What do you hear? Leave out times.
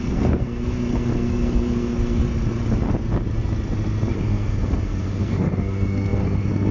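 Kawasaki ZX-6RR sport bike's inline-four engine on the move, accelerating through the gears.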